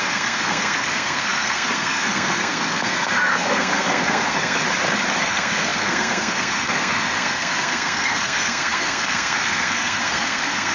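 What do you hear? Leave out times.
Creek water running steadily over a small rock-ledge cascade, a continuous even rushing.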